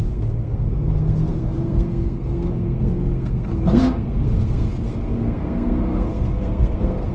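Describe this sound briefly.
BMW E92 M3's naturally aspirated 4.0-litre V8 heard from inside the cabin while driving, its note climbing with the revs and dropping back at each gear change.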